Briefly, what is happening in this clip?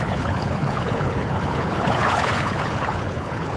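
Sea waves breaking and washing up a beach.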